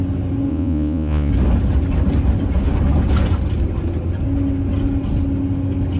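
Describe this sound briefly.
Caterpillar 320C excavator's six-cylinder diesel engine running under load, heard from inside the cab, with a steady low hum and a higher tone that drops out and comes back as the machine digs, swings and dumps.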